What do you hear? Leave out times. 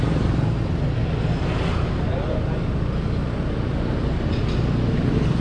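Steady low rumble of a motorbike ride along a city street, the bike's engine mixed with the road noise of passing scooters and traffic.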